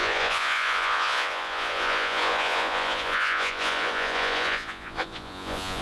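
Grain poured from a bag into a plastic chicken feeder trough: a steady hiss that stops about four and a half seconds in, followed by a few clicks.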